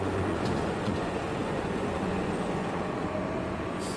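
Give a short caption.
Heavy garbage trucks driving past, their engines running under load.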